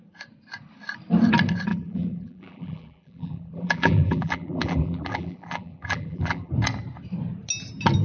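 Irregular metallic clicks and taps, a few a second, some with a short ring, from hand tools and parts of a six-cylinder inline diesel injection pump being unscrewed and handled, with a few heavier knocks among them.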